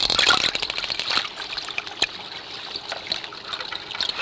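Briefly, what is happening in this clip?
Dolphins heard underwater, making rapid click trains and buzzing pulsed calls over a hiss of water and bubbles.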